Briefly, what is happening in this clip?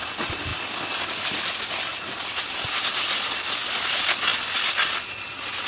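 Crinkling of a plastic bag and plastic gloves as hands scoop and shape food.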